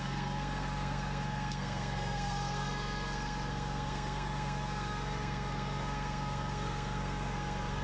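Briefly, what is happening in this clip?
Engine of a yellow mobile-home moving machine running steadily at constant speed, heard close up at its engine grille: a low hum with a steady high whine over it.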